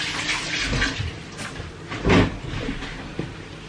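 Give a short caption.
Shopping bags rustling as groceries are unpacked.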